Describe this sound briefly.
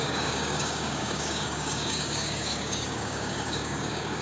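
John Deere 5405 tractor's three-cylinder diesel engine running steadily under load while driving a rotavator through wet paddy mud.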